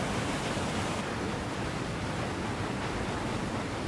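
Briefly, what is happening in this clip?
Mountain stream rushing steadily through a narrow rock channel.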